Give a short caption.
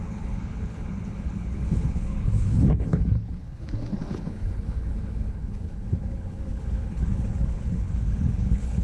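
Boat engine running steadily at trolling speed, a low rumble.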